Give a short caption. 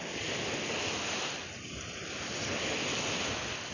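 Small lake waves breaking and washing in against the shore.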